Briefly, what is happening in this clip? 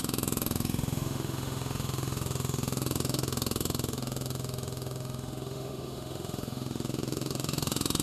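Kubota RT140 single-cylinder diesel engine of a two-wheel tractor running under load as it pulls a plough through deep mud. Its fast, steady beat swells louder and falls back several times as the load changes.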